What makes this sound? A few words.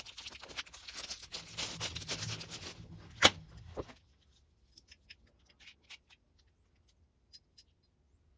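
handling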